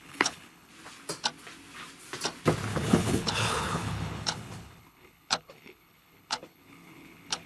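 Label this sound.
clock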